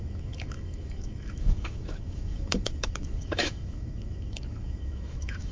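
Eggs being cracked against a bowl and their shells broken apart by hand: scattered short, sharp clicks and taps, the loudest about three seconds in.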